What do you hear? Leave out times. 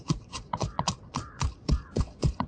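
Wooden pestle pounding green chillies in a wooden mortar.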